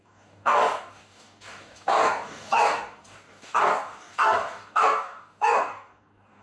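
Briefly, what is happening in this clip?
A French bulldog barking.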